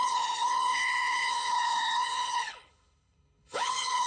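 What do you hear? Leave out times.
Rotary grinder with a small carbide burr cutting the aluminium crankcase of a Honda Dio 50 around the transfer ports, with a high, slightly wavering whine.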